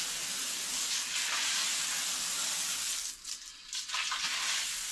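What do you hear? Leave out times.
Water from a garden hose splashing over a king cobra's body and onto a concrete floor as the snake is washed by hand, the spray swelling and dipping in loudness.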